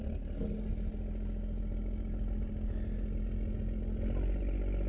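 Fishing boat's engine running steadily, growing slowly louder as the boat passes close by.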